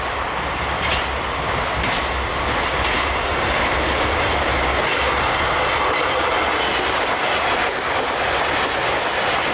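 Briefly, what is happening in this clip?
JR Shikoku 2000-series tilting diesel express train passing at speed: its diesel engines run under a dense rush of wheel noise, and the wheels clatter sharply over rail joints.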